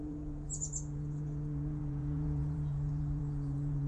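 A steady low hum with a few short, high bird chirps about a second in.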